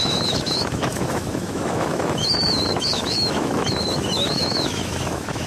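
Wind rushing over the microphone of a moving motorcycle, with the motorcycle running underneath. A wavering high-pitched whistle comes and goes several times.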